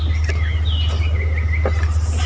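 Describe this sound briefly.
Many birds chirping and calling from the trees, over a steady low hum, with a few sharp knocks.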